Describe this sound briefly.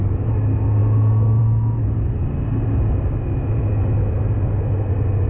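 Yamaha FJR1300AE's inline-four engine pulling the bike along the road.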